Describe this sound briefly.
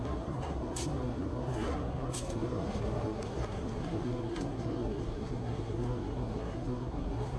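Dishwashing in a commercial kitchen: a steady rumble of kitchen machinery.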